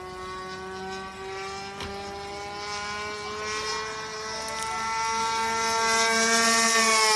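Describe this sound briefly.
DLE 20cc single-cylinder two-stroke gas engine of a radio-controlled model plane buzzing in flight, its pitch slowly rising as it grows louder on the approach.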